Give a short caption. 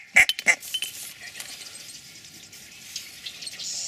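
Wading through shallow marsh water and dry reeds.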